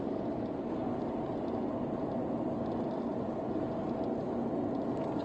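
Steady road and wind noise inside a Lexus sedan's cabin cruising at highway speed, with a faint steady hum. Two sharp clicks near the end.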